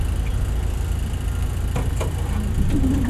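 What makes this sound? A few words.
aerosol spray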